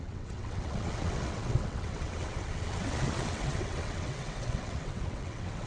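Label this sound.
ocean waves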